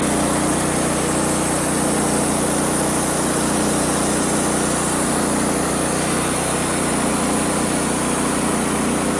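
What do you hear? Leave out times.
Small carbureted gasoline engine on a band sawmill running steadily under load as its extremely dull band blade cuts through a log.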